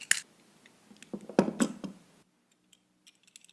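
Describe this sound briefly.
Metal puzzle padlock being handled and worked.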